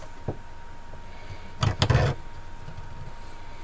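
Wooden go-bar rods knocking against the bench setup as they are wedged between a flexible shelf and a guitar back's reinforcement strip. There is a light knock about half a second in, a louder cluster of knocks around two seconds in, and a click near the end.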